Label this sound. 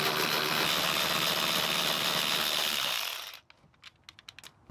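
electric ratchet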